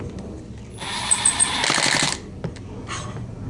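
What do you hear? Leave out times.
HiKOKI cordless impact driver driving screws into a wooden block. The motor whirs in short runs.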